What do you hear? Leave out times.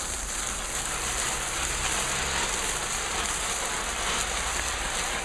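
Firework fountain strapped to an arm, burning and spraying a jet of sparks with a steady rushing hiss that holds level throughout.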